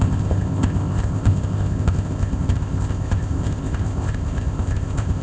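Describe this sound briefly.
GE ES44AC locomotive's GEVO V-12 diesel engine idling steadily, its sound deep and low.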